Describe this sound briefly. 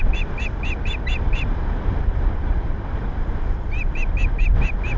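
Wind rumbling on the microphone throughout.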